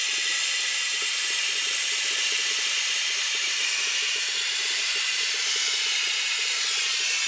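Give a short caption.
Steady hiss of compressed air through a Mityvac MV7300 pneumatic vacuum brake bleeder, pulling air and brake fluid out of the lines through a hose on the caliper's bleeder screw.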